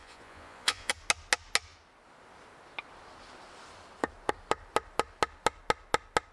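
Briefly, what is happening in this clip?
Hammer driving nails into wood.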